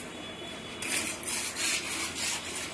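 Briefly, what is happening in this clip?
Small engine of a concrete needle vibrator running steadily.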